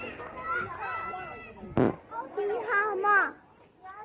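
A young child's high-pitched voice calling and vocalizing without clear words, in gliding tones, with a single sharp thump about halfway through.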